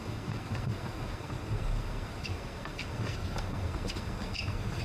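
Tennis rally on a hard court heard from a distance: scattered sharp pops of racket strikes and short high squeaks over a low steady rumble.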